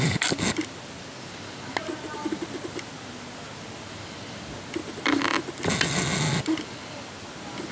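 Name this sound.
rustling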